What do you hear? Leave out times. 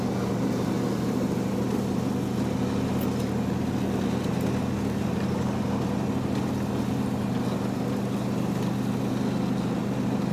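Riding lawn mower's engine running at a steady speed while mowing, heard close from the seat.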